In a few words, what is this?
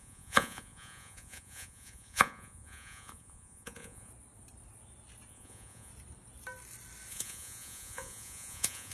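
knife chopping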